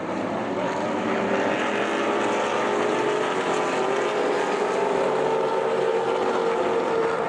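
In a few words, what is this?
race car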